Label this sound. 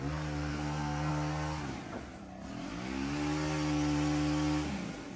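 power tool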